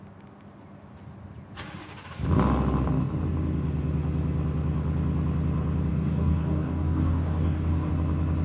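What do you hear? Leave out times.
Shelby F-150 Super Snake's Whipple-supercharged 5.0 L V8 being started cold through its Borla performance exhaust.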